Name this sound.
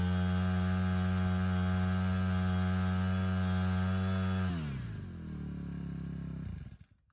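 brush cutter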